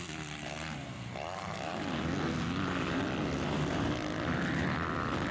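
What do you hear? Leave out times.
Motocross bike engines racing, revving up and down through the gears as riders accelerate out of turns and over jumps.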